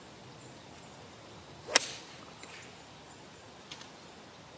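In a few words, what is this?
golf swing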